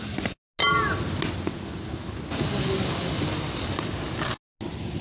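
Parathas frying in oil in an iron kadai, with a metal spatula clicking sharply against the pan a few times. About half a second in there is a short, high animal cry.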